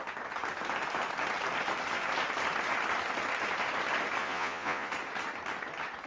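Applause: many hands clapping together, building quickly and then tailing off near the end.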